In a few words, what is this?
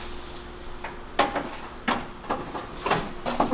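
truck bumper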